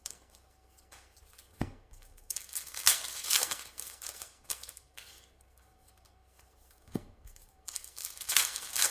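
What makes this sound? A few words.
card pack wrapper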